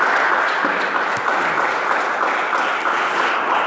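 Church congregation clapping steadily in a round of applause.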